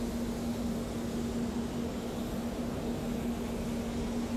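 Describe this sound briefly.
SATAjet X5500 gravity-feed spray gun hissing with compressed air as it sprays 2K clear coat in passes. Under it is a steady droning hum, and the hiss swells and eases as the gun is triggered.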